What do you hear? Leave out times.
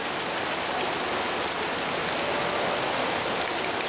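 Steady rush of moving water at a koi pond, an even splashing noise without single splashes standing out.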